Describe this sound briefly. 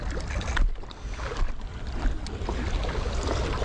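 Wind buffeting the microphone over the wash of sea water, a loud rushing noise that swells and dips.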